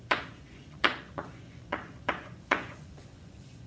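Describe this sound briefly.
Chalk tapping and scraping on a chalkboard as a short formula is written: a string of sharp, irregularly spaced clicks and brief scratches over a low, steady room hum.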